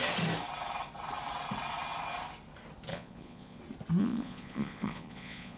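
Wrapping paper being torn and crumpled off a large gift box for about two and a half seconds, then a brief rising voice sound and a few light knocks.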